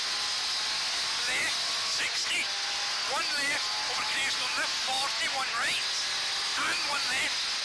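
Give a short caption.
Ford Escort Mk II rally car's Pinto four-cylinder engine heard from inside the cabin under hard acceleration. The revs rise sharply again and again through gear changes over a steady hiss of road and wind noise.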